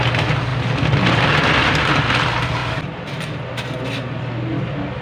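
Pancit canton noodles being mixed into simmering broth in a wok, a loud hiss and crackle that drops off suddenly about three seconds in. A few light clicks of the metal ladle against the pan follow.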